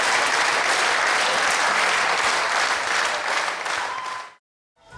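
Large audience applauding steadily, the applause fading out a little after four seconds in.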